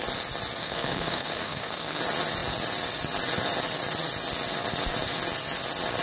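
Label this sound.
welding arc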